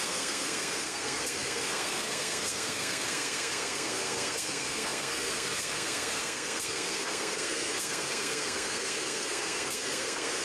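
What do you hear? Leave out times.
Fidia VAMPA TREVI shopping-bag machine running at speed: a steady, loud, hissing mechanical whir of rollers and conveyors that does not let up.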